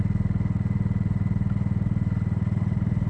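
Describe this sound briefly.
Kymco People scooter's single-cylinder engine idling steadily while stopped, warmed up.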